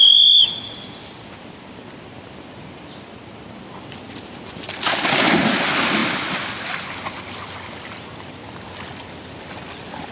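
A dog-training whistle blown once, a single steady high blast of under a second: the recall signal. About four and a half seconds in comes a two-second rush of splashing water.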